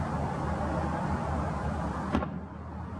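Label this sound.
firework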